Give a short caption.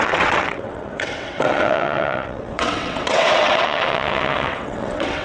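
Skateboards doing flatground tricks on smooth concrete.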